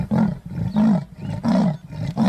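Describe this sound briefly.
Leopard's sawing call.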